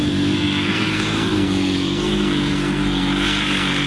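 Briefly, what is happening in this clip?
Super Stock pulling tractor's turbocharged diesel engine at full power under heavy load as it pulls the sled.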